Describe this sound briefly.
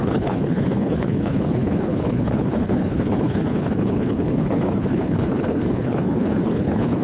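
Heavy wind buffeting the microphone of an action camera on an offshore powerboat running at speed, over a steady low rumble from the boat on the water.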